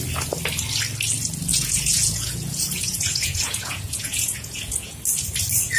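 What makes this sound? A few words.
hose water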